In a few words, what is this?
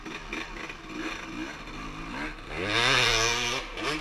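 dirt bike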